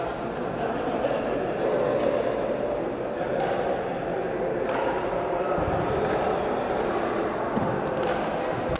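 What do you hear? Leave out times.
Babble of many voices in a large indoor sports hall, with frequent sharp clicks of badminton rackets striking shuttlecocks and a few low thuds.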